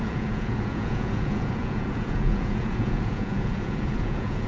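Car engine running and road noise, heard steady from inside the cabin while driving.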